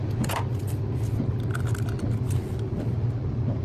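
Steady low machine hum, with a single sharp snip of scissors cutting a plastic softener packet about half a second in.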